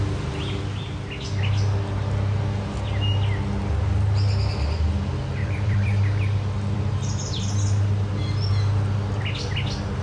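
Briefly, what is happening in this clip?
Outdoor birds calling in short, scattered chirps throughout, over a steady low hum that runs the whole time.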